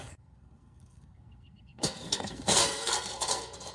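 Scuffling and rubbing of a hand-held phone against clothing and the roof as someone scrambles off a roof. It starts with a brief knock, settles into a low rumble, and about two seconds in turns into a loud burst of scraping and knocking that lasts nearly two seconds.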